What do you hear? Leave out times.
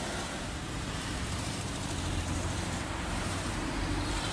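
Street traffic noise: a steady even hiss of road sound.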